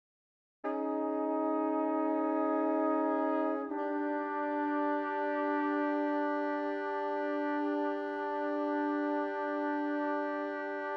excerpt from a private concert. playing: dirk raulf, sax - thomas heberer, tp - matthias muche, trb